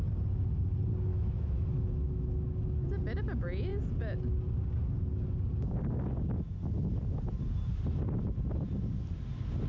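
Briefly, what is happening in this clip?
Steady low rumble of a ferry underway heard from its open deck, with wind buffeting the microphone.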